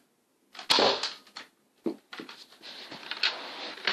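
Nerf blaster firing a single dart about a second in, one sharp pop, followed by rustling and handling noise with a few light clicks.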